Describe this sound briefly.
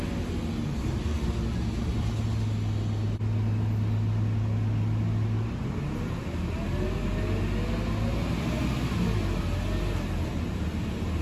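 Scania K230UB city bus heard from inside the passenger cabin while driving: a steady low engine drone mixed with road and tyre noise.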